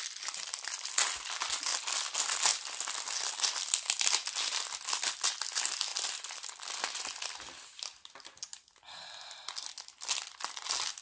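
Thin clear plastic bags crinkling and rustling as the bagged tools of a diamond-painting kit are handled and unpacked. The crinkling dies down briefly about three-quarters of the way through, then starts again.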